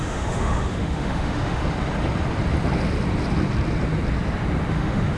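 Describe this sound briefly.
Wind rushing over the microphone of a camera riding along on a moving bicycle.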